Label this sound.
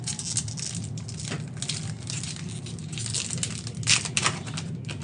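card pack wrapper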